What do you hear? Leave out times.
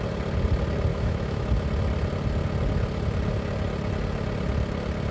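Car engine idling steadily just after being started, heard from the open engine bay.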